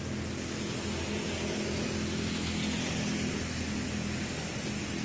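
A motor vehicle's engine running, a steady low hum that grows louder toward the middle and eases off again, its pitch dropping near the end.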